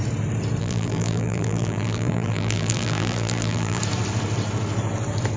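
A motor vehicle engine running steadily, a low hum with a fast even pulse, under a light hiss; it stops near the end.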